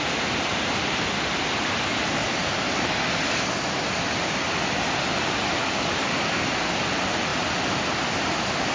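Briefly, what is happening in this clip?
Heavy overflow water rushing down a sloping spillway and tumbling over rocks, giving a steady, unbroken rush of falling water.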